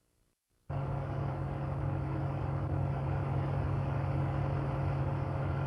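Car driving at motorway speed: steady road and engine noise heard from inside the car, starting about half a second in after a moment of silence.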